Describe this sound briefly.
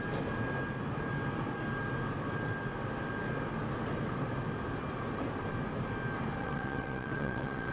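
Nankai 6000 series electric train running, heard from its motored lead car. The Mitsubishi traction motors whine steadily over a dense rumble of wheels on rail, the whine slowly falling in pitch as the train loses speed.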